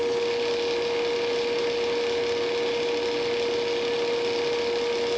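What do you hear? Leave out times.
Intorex CI 1500 hydraulic copy lathe running with its dust extraction, a loud, steady machine hum carrying one strong held tone.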